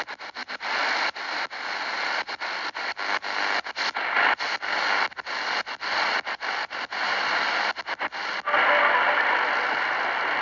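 XHDATA portable shortwave receiver being tuned quickly up the 49-metre band: static and hiss from its speaker, with little station audio to be heard, broken by many short gaps several times a second as the tuning steps.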